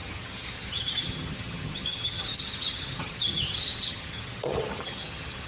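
Birds chirping in short high calls in the background, with a single sharp knock about four and a half seconds in as a plastic toy animal is set down in a plastic tub of water.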